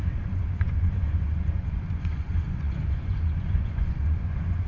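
Wind buffeting the microphone of a helmet-mounted camera on a moving road bike: a steady, dense rumble with a few faint ticks.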